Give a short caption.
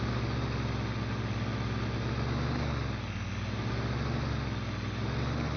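Parrot AR.Drone quadcopter's electric motors and propellers whirring close by in flight.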